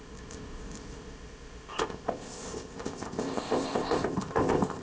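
A Phillips screwdriver driving a screw into the plastic case of an Epson XP-55 inkjet printer: quiet at first, then a run of small clicks and scraping from about two seconds in, with a sharper click near the end.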